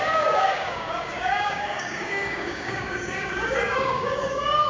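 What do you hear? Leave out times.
Basketball being dribbled on a hardwood gym floor.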